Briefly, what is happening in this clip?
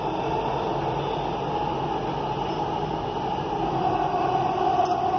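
Dubai Metro train running, heard from inside the carriage: a steady rumble and rush.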